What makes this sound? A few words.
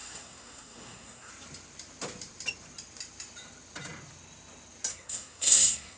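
food preparation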